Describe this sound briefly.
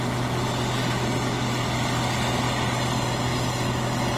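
Case IH 2366 combine harvester's diesel engine and threshing machinery running steadily while harvesting soybeans, a constant low hum over an even mechanical whir.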